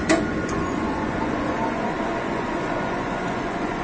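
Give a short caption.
Steady hum of running laboratory equipment, its cooling fans and chiller, with faint steady whining tones.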